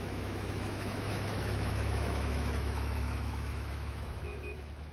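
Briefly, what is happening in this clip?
Floodwater flowing across a road makes a steady rushing hiss.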